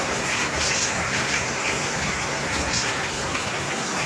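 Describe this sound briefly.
Steady rain falling on foliage: an even hiss with scattered sharp ticks of single drops striking leaves, a few of them louder.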